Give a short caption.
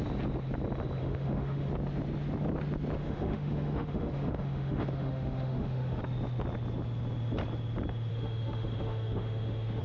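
Honda Gold Wing's flat-six engine running steadily at road speed, its note shifting a little with the throttle, under heavy wind noise on the microphone.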